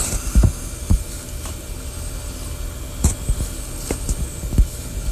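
Handling noise: a few soft, low thumps at irregular times over a steady low hum.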